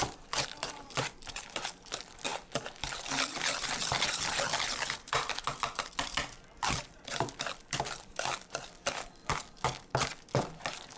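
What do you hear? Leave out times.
Wire whisk mashing boiled potatoes in a stainless steel bowl: rapid, irregular scraping and clicking of the wires against the steel.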